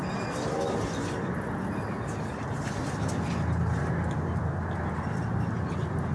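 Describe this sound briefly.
Steady low rumble and hiss of outdoor background noise.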